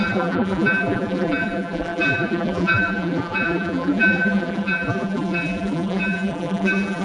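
HO-scale model diesel locomotive with a sound system, its bell ringing evenly about one and a half times a second over the rumble of the motor and wheels on the track.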